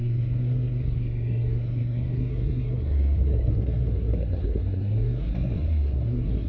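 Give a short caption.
2011 Polaris Sportsman 850 Touring ATV's parallel-twin engine running under way.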